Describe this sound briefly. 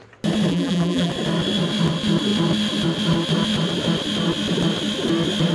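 Small desktop CNC mill engraving an aluminium plate with a fine engraving bit.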